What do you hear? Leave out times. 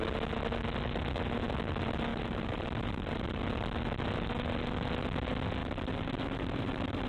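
Sport motorcycle engine running at road speed, heard from an onboard camera under loud, steady rushing noise.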